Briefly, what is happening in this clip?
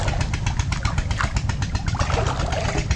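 Scattered splashes and sloshing of shallow muddy water as a bamboo cone fish trap is pressed into it and worked by hand from inside, over a steady low rumble.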